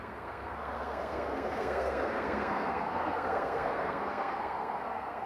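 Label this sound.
train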